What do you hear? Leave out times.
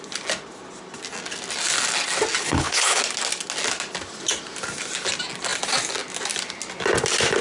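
Latex twisting balloon rubbing and squeaking in the hands as it is twisted and shaped into a balloon giraffe.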